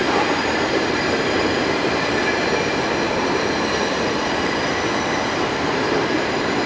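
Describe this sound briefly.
Passenger train cars rolling across a steel truss bridge.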